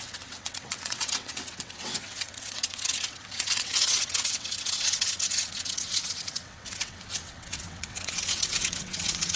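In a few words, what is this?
wax paper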